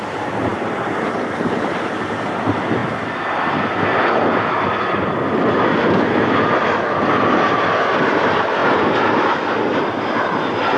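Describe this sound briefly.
Jet engines of an Airbus A320-family airliner on final approach with gear down.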